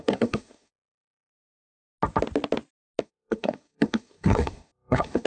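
Footsteps in short runs of quick knocks, with a couple of heavier low thumps near the end and dead silence between the runs.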